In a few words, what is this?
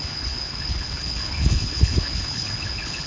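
puppy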